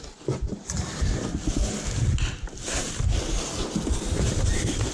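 Cardboard flaps and packing inserts of a bicycle shipping box rustling and scraping as they are pulled apart by hand, with scattered knocks and clicks.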